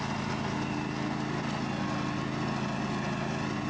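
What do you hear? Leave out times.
Garden Way Troy-Bilt lawn tractor's 14 hp Briggs & Stratton Vanguard V-twin running steadily at full throttle while mowing grass.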